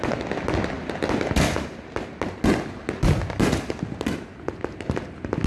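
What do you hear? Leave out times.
Fireworks and firecrackers going off all around: many sharp bangs and pops overlapping with no pause.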